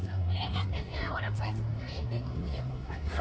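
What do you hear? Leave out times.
Highway traffic passing, with heavy vehicles' engines giving a low rumble that swells and fades as they go by. Voices come through at times.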